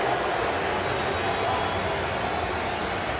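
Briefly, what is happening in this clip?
Steady crowd noise in a packed football stadium: an even din of many voices with no single voice standing out.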